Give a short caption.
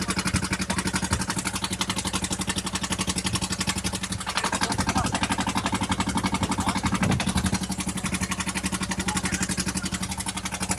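Engine of a wooden river boat running steadily under way, a low hum with a fast, even beat that does not change.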